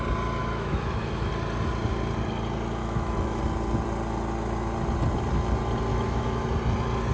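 AIVOLT portable generator's engine running steadily.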